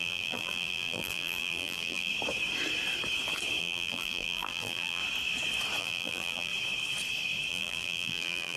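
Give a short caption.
Steady, unbroken high-pitched chorus of night insects such as crickets, with scattered faint clicks.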